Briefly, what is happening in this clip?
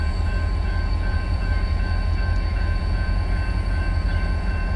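Diesel locomotive engine running steadily as the locomotive rolls slowly.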